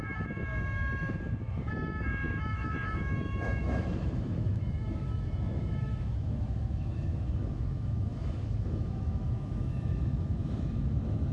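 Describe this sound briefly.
Police escort sirens.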